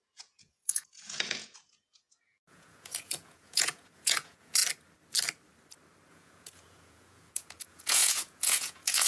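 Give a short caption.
Crunchy bead-filled slime being squeezed, giving two short crackling crunches.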